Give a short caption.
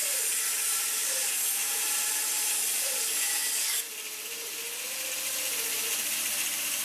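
Band saw slicing a thin piece off the front and back of pine drawer blocks, the blade cutting steadily with a wavering pitch.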